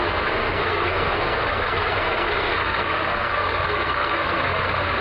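A vehicle engine idling faintly and steadily, a low even hum with no change.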